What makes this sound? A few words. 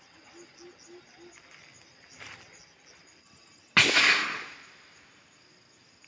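rifle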